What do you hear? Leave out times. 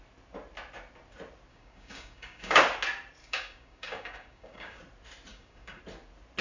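Tools knocking and scraping on a mobility scooter's metal frame as it is pried apart during teardown: irregular clanks.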